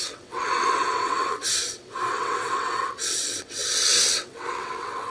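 A man huffing quick breaths in and out through his mouth while eating a freshly baked financier that is still hot from the oven.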